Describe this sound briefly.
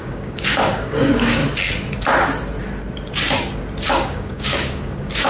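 Kitchen knife chopping celery on a cutting board.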